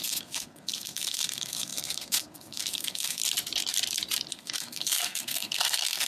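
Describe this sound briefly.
Foil wrapper of a 1994 Upper Deck SP basketball card pack being torn open and crinkled by hand, in irregular bursts of crackling.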